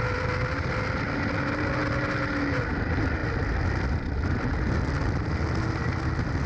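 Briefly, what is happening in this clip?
Dirt-track race car's engine at racing speed, heard from inside the cockpit. It is loud and continuous.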